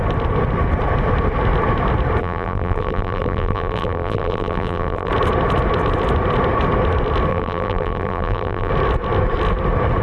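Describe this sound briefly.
Steady rush of wind buffeting a GoPro Hero 3 camera on a moving road bike, mixed with the tyres rolling on tarmac, with scattered faint ticks.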